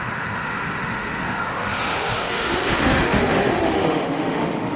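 Bang fai saen, a large homemade black-powder rocket, firing at full thrust as it lifts off and climbs: a steady rushing roar, with a falling, swirling sweep in its tone about two to three seconds in as it pulls away overhead.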